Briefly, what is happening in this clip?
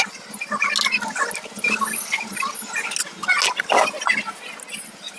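Irregular small clicks, taps and scrapes from hands handling a CRT TV's switching power-supply module and its attached wires.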